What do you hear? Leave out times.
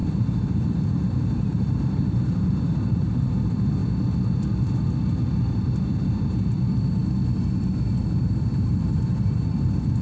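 Boeing 757 jet engines at takeoff thrust, heard inside the cabin over the wing: a loud, steady low rumble as the airliner lifts off and climbs.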